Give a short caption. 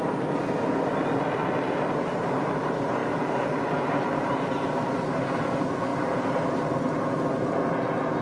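Airplane engine running steadily overhead, a dense stack of even pitched tones that holds level.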